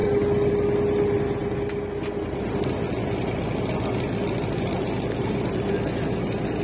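Motor boat's engine running steadily, with a low rumble and a strong hum that weakens about one and a half seconds in.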